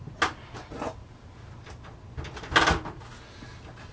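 A few sharp knocks and a louder clatter near the end: hard objects being handled and set down, such as tools or fixture parts.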